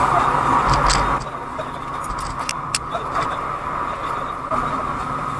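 Low, steady rumble of a car driving, which drops to a quieter hum about one and a half seconds in, with a few faint clicks.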